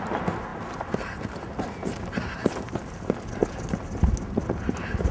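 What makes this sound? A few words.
footsteps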